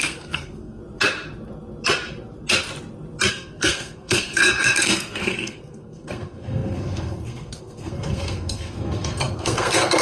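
Small kitchen items being handled on a counter: a series of sharp clicks and taps, about one every second at first and then quicker, followed by softer shuffling. A brief voice sound comes near the end.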